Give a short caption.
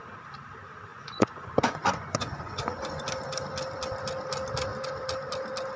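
Brother FS101 computerized sewing machine starting to stitch.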